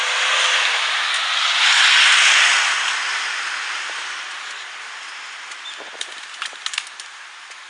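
A vehicle passing by: a rush of noise swells to a peak about two seconds in and then slowly fades. A few sharp clicks follow near the end.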